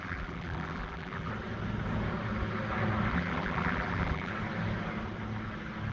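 Large five-bladed helicopter hovering overhead with a load slung on a long line: a steady rotor and turbine din over a low hum, swelling slightly a few seconds in.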